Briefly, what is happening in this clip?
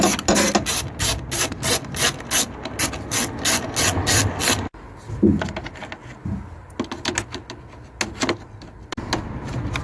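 Socket ratchet clicking in runs of quick, even clicks as nuts on the fuse box terminal studs are turned, with scattered single clicks and knocks between the runs.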